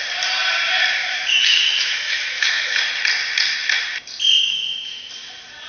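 Volleyball rally in an echoing sports hall: a run of ball strikes and short knocks, with brief high squeaks and players' voices calling out. The sound breaks off sharply about four seconds in.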